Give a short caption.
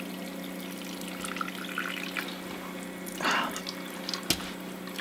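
Tap water running faintly over hands at a sink, with a steady low hum underneath and a few short splashes or knocks.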